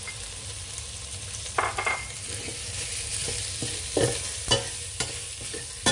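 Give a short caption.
Pork pieces and yellow herb paste frying in oil in a stainless steel pot, sizzling steadily.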